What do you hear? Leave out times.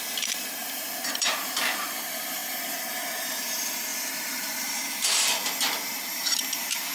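Gas camp stove burner hissing steadily under a box camp oven, with sharp metal clanks and knocks as a skillet is set inside and the oven door is handled and shut.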